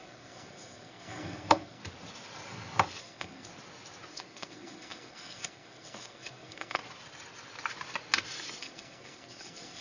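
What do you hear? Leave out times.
Origami paper being folded and creased by hand: soft rustling and scraping with short sharp crinkles where the folds are pressed flat.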